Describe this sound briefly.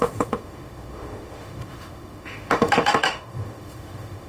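A metal spoon clinking and scraping against a small glass bowl as sugar is scraped out into a stand mixer's steel bowl.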